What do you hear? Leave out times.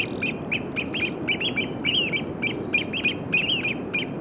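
Oystercatcher piping.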